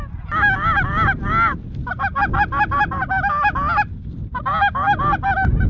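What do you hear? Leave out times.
A large flock of snow geese calling overhead: many overlapping honking calls run together into a continuous din.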